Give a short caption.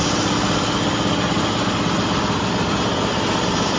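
Semi-automatic air bottle washer running with a steady mechanical hum, with two sharp clicks.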